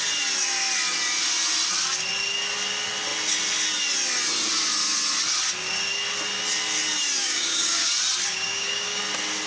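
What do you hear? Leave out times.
Maktec circular saw mounted under a homemade wooden table saw, running at full speed. Its pitch sags and recovers several times as thin strips of wood are ripped through the blade.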